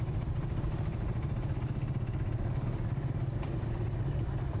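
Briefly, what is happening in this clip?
Motorcycle engine running steadily while riding along a dirt road, a loud continuous low rumble.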